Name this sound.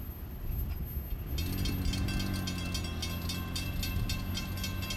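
crossing bell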